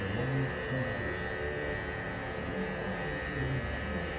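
Electric hair clippers buzzing steadily as they cut close on a low fade.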